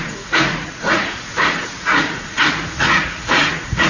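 Steam locomotive exhaust chuffing in a steady rhythm, about two chuffs a second, as the engine works hauling its train.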